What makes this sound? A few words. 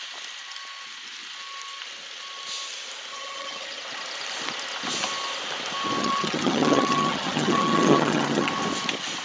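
reversing alarm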